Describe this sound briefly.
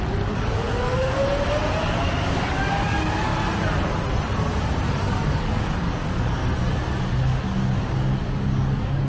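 Steady road traffic noise from a busy multi-lane city street.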